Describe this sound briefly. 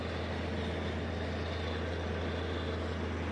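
Truck-mounted borewell drilling rig's engine running at a steady, unbroken drone with a strong low hum.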